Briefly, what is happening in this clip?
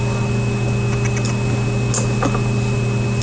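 A few faint, scattered clicks over a steady low hum.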